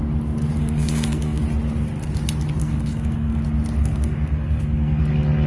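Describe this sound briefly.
A steady low engine-like hum.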